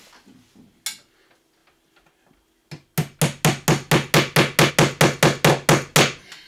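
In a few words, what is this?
hammer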